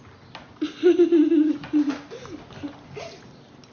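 A child's wordless vocal sound: a loud, drawn-out voiced sound of about a second, starting about a second in, followed by a few short ones.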